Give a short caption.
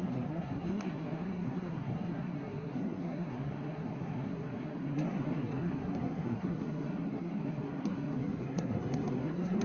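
Steady rushing noise of an airliner cabin, with a few light clicks scattered through as the metal lap-belt buckle is handled and latched.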